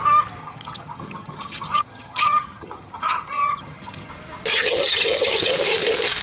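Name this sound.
frying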